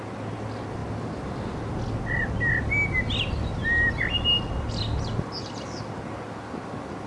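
A small bird chirping a quick series of short whistled notes between about one and a half and five and a half seconds in, over a steady low hum and rumble.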